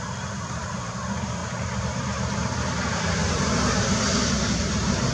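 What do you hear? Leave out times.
Steady outdoor background hum.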